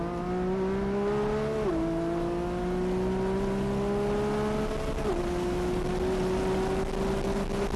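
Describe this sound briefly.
Porsche 992 GT3's naturally aspirated flat-six heard from inside the cabin at full throttle.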